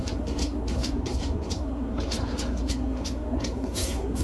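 Light, irregular crinkling and crackling of bubble wrap and thin disposable plastic gloves as hands press the bubble wrap down onto soft soap, thinning out about halfway through, with one sharper click near the end. A faint steady hum runs underneath.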